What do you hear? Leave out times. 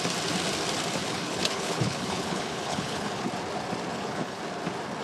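Torrential rain falling hard on a car's roof and windshield, heard from inside the car as a steady dense hiss with frequent small taps.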